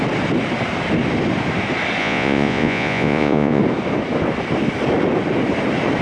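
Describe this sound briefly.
Airbus A320's CFM56 turbofan engines running at low thrust as the airliner taxis, a steady jet noise with a constant high whine.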